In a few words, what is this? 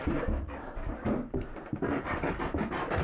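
knife cutting foam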